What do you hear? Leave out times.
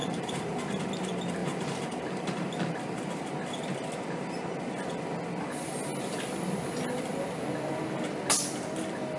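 Scania K270 city bus driving, heard from the driver's cab.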